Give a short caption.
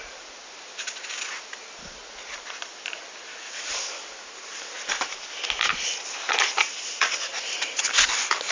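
A white mask handled close to the microphone: irregular rustling, scraping and crackling.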